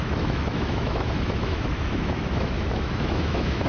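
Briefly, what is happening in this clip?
Heavy wind buffeting a camera microphone on a moving car: a loud, steady rushing noise, heaviest in the low end.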